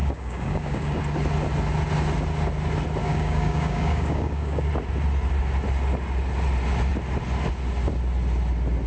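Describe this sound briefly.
A 1987 Porsche 911 Carrera's air-cooled 3.2-litre flat-six engine running as the car drives, heard from inside the cabin.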